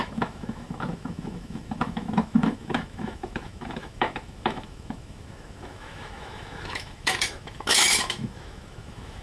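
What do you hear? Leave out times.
Scattered clicks and knocks of gloved hands handling and seating the plastic side cover of a Honda EU20i generator.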